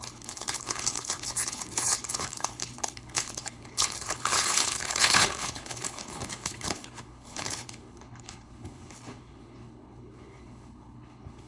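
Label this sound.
card pack wrapper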